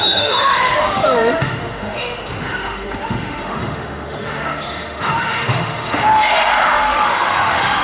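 Live volleyball rally: several sharp hits of the ball among players' shouts and calls, ending about five and a half seconds in with a louder, held shout of celebration as the point is won.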